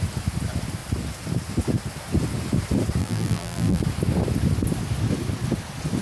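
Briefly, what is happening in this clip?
Rain falling on floodwater and foliage, with wind buffeting the microphone in irregular low rumbles.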